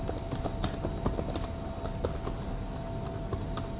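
Typing on a computer keyboard: irregular key clicks, over a faint steady hum.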